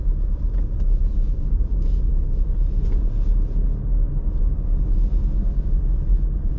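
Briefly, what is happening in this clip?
Steady low rumble of a car on the move.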